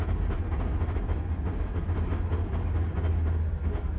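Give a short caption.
Tram running along street track: a steady low rumble with frequent short clicks of the wheels over the rails, and a faint whine that glides up and down in pitch.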